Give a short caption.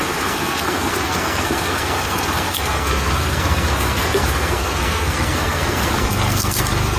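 River water flowing steadily.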